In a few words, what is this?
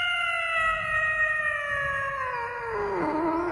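cat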